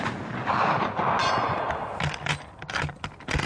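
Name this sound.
rifle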